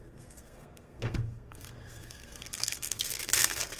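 A foil trading-card pack wrapper crinkling and tearing open by hand, building in the last second and a half and loudest near the end. A single knock about a second in.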